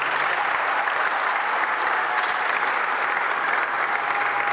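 Audience applauding steadily, many people clapping together.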